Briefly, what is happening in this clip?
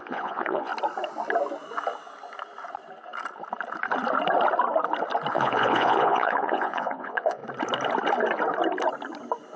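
Scuba regulator exhaust bubbles heard underwater.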